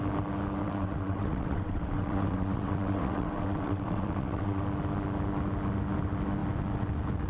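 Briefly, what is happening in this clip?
Gyrocopter in cruise flight, heard from its open cockpit: the engine and pusher propeller run at a steady pitch. A steady hum sits over a dense rush of noise.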